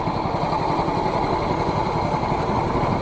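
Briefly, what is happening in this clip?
Fishing boat's engine running steadily while under way, a constant even drone.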